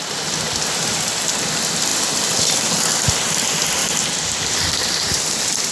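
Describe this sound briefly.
Heavy rain falling on a paved patio and gravel bed.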